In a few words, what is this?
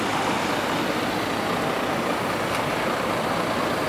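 truck engine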